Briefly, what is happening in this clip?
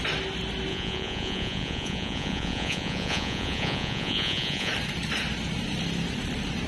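Street traffic noise: a steady rumble with a few short knocks and brief high tones over it.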